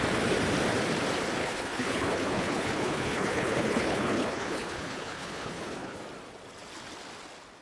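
Ocean surf washing in, a steady rush of breaking waves that swells up sharply just after the start and then gradually fades away toward the end.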